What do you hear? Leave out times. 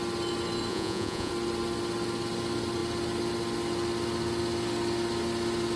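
Hydraulic power unit of a car baler running steadily, its electric motor and pump giving a constant hum with a few held tones.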